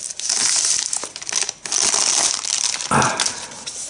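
Thin plastic shrink-wrap being peeled and crumpled off a Blu-ray digipak case, crackling in bursts.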